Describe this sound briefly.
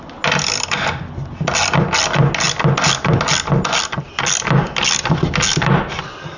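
Socket ratchet wrench with an extension driving a lag bolt into the wall.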